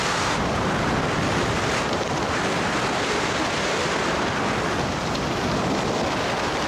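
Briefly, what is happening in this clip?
Steady rush of wind buffeting the microphone from fast airflow during a jump's descent.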